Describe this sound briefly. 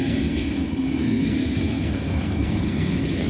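Freight train cars rolling past at close range, a loud, steady rumble of steel wheels on the rails.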